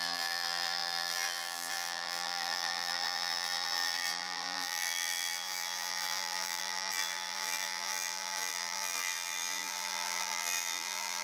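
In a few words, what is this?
table saw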